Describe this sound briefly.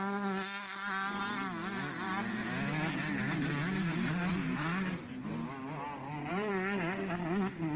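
Several two-stroke MX2 motocross bikes revving around the track, their engine pitch rising and falling as the throttle goes on and off.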